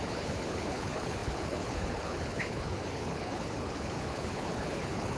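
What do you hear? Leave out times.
Steady rush of ocean surf breaking along a sandy beach, with wind.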